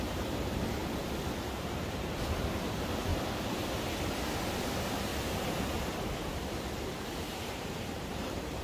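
Steady rushing noise of ocean surf, with wind buffeting the microphone in a low, fluttering rumble.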